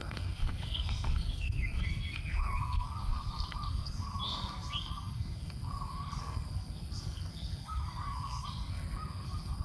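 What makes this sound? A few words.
bird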